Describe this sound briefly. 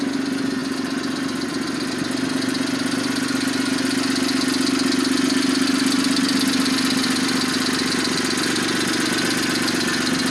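1994 Suzuki Carry kei truck's F6A three-cylinder engine idling steadily.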